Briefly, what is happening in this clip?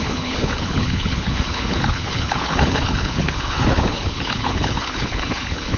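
Wind buffeting the microphone of a mountain bike rider's camera while riding fast along a dirt forest trail, with the rumble of the bike over the ground.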